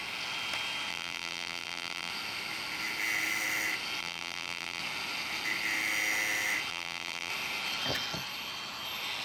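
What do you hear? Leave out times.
Makita DGA504 cordless angle grinder running steadily at full speed with a high whine.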